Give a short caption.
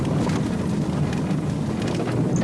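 Car engine and road noise heard from inside the cabin while driving a rough track.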